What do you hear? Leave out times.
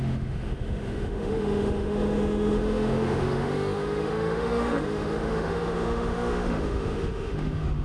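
Yamaha MT-10's crossplane inline-four running through an Akrapovic slip-on exhaust with a decat midpipe, heard from just behind the rider near the tail. The engine note climbs under acceleration and drops back sharply at each gear change, several times over, the bike riding continuously at road speed.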